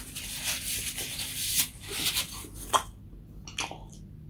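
Paper napkin rustling as it is rubbed across the mouth for about two seconds, then a few sharp clicks.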